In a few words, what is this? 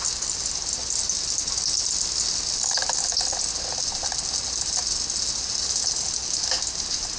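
frying oil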